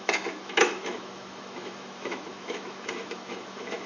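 Screwdriver turning a screw into the fixture's sheet-metal side panel: two sharp metallic clicks in the first second, then a run of lighter ticks.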